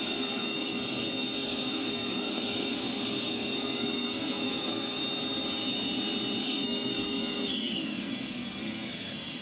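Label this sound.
central vacuum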